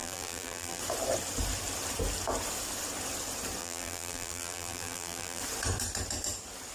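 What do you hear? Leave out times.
Tomato and spice masala sizzling in a pan while a spatula mashes and stirs it.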